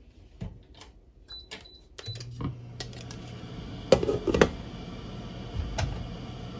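Electric cooktop beeping briefly at its controls, then switching on about two seconds in with a steady low hum and fan hiss. A glass pot lid clatters onto the saucepan about three and a half seconds in, followed by a lighter knock a couple of seconds later.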